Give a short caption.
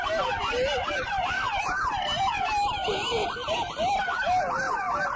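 Police car siren.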